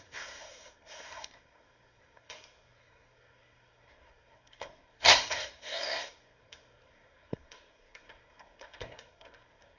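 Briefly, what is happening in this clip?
Cordless drill with a socket bit running in three short spurts on the bolts of a small engine's air cowling, with light clicks and knocks of handling in between.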